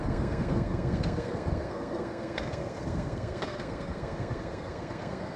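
Cruiser motorcycle engine running at road speed, with wind rushing over the handlebar-mounted microphone. It is a little louder in the first two seconds, then steady.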